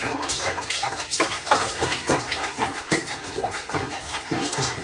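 Water sloshing and splashing lightly in a basin as a cat sits in it during a bath, with small irregular splashes.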